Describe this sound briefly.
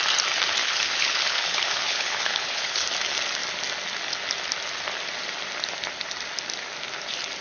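Marinated chicken 65 pieces deep-frying in hot oil in a small iron kadai: a steady, dense sizzle full of small crackles.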